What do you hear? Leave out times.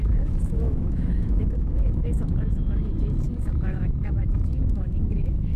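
Steady low rumble of a moving car heard from inside the rear cabin, with faint voices over it.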